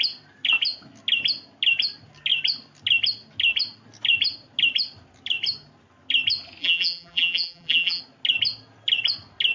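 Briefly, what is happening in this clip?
Prenjak klawu singing a single repeated call type.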